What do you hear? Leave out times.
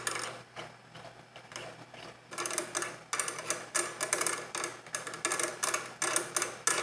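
Sherline milling machine spindle running steadily while a small drill bores mounting holes in an aluminium crankcase block.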